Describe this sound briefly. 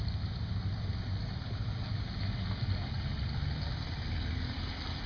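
A late-1950s sedan's engine running slowly and steadily as the car creeps past at walking pace.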